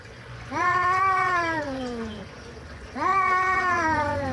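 Cats yowling in a face-off before a fight: two long, drawn-out wails, each rising and then slowly falling in pitch, the first about a second in and the second about three seconds in. It is the threat yowl of a standoff between two orange tabby cats.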